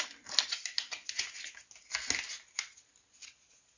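Thin plastic sheet cut from a yogurt cup crinkling and rustling as it is bent and rolled into a tube by hand: a run of faint scratchy crackles that stops after about three seconds.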